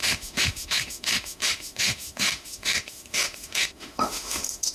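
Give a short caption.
A wooden spoon tossing shredded cabbage, carrot and fennel slaw in a stainless steel bowl.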